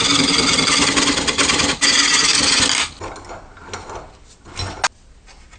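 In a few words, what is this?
hand saw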